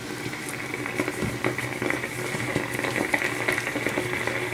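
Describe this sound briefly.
Facial steamer running, a steady boiling, bubbling sound with many small pops and ticks.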